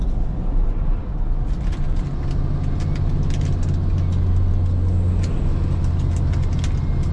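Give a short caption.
Interior of a truck cab on the move.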